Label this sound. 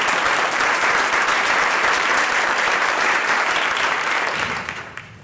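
applause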